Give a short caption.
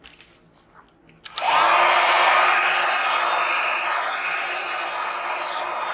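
A few light taps and handling knocks.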